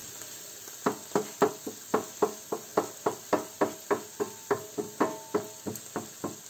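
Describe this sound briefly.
Sofrito of chopped onion and green pepper sizzling in a non-stick frying pan while a wooden spoon stirs it, knocking against the pan.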